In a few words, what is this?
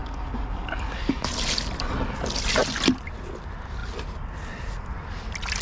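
water splashing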